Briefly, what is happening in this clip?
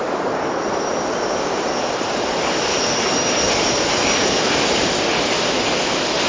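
Steady rushing, hiss-like background noise.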